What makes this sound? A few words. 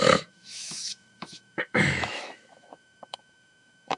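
breathing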